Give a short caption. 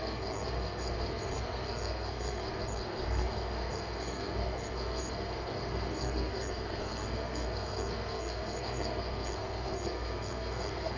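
Night insects chirping in rows of short, quickly repeated high-pitched pulses at two different pitches, over a steady hiss.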